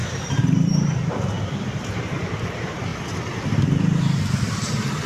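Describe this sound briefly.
Street traffic: cars, vans and motorcycles running close by in slow city traffic.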